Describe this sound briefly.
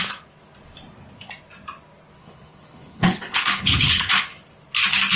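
Typing on a computer keyboard: a few scattered keystrokes.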